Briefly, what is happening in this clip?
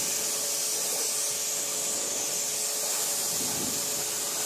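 Kärcher 140-bar electric pressure washer running, its motor and pump giving a steady whine under the hiss of the high-pressure water jet spraying against a car's bodywork.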